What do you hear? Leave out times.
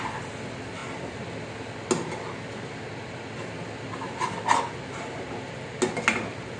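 Metal slotted spoon scraping and knocking against a frying pan as thick, cooking oats are stirred, with occasional single clinks.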